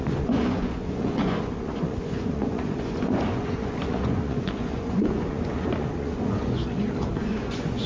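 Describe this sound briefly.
Scattered light knocks and clicks of handling and footsteps on a wooden stage floor, over a faint steady hum.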